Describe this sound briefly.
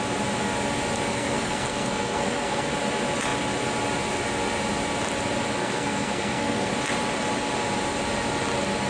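TIG welding arc on stainless steel, running continuously: a steady hiss with a steady hum and tone underneath.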